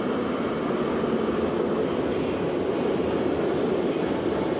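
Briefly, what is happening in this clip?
Steady running noise of an Ezh3 (Em-508T) Moscow Metro train heard from inside the car as it travels through a tunnel: wheels on rail and running gear.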